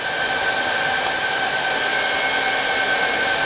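Steady mechanical whirring hum with a thin steady whine above it.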